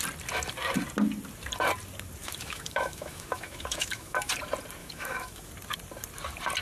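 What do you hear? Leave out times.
Water pouring into a metal basin of cut fish steaks.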